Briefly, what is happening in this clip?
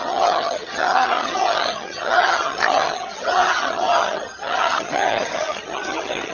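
A large crowd of protesters shouting together, many voices overlapping and surging up and down in loudness.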